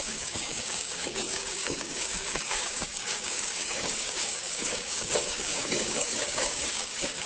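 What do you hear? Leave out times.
Rice frying in a hot metal pan with a steady sizzling hiss, while a wooden spatula stirs and scrapes it, giving irregular scrapes and clicks against the pan.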